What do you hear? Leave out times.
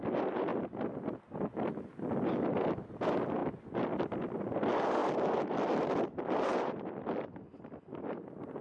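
Wind buffeting the microphone, a loud rough rushing that comes in gusts and drops away again and again.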